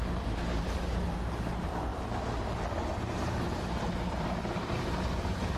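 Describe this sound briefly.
Indian Air Force Mi-17 transport helicopter flying low to land: steady beating of the main rotor over the running of its twin turbine engines.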